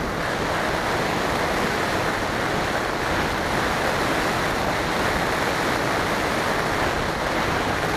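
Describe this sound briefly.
Steady rushing noise of air and spinning propellers picked up by an FPV drone's onboard camera in flight.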